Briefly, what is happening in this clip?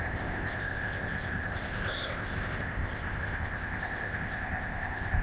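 Insects, typical of summer cicadas in the trees, droning in one continuous steady high buzz over a low rumble.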